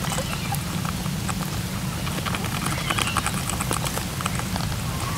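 Light, rapid scratching and tapping as parakeets shuffle about on a nest of dry grass, with a few faint short chirps, over a steady low hum.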